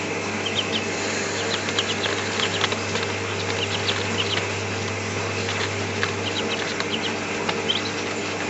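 Ducklings peeping: short, faint, high chirps scattered through, over a steady low hum.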